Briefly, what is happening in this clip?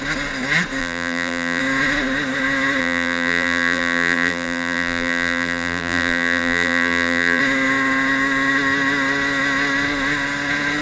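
Fantic 50 Caballero Regolarità's small two-stroke engine under way on a dirt trail.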